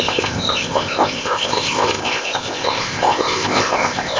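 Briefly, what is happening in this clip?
A flock of free-range chickens clucking while they forage, with many short, high, falling chirps among the clucks.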